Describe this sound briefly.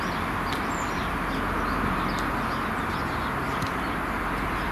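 Class 170 Turbostar diesel multiple unit approaching slowly, its underfloor diesel engines giving a steady low drone, with small birds chirping throughout.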